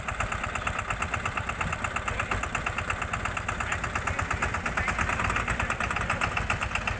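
Massey Ferguson 5118 small tractor's single-cylinder diesel engine running steadily with a rapid, even beat.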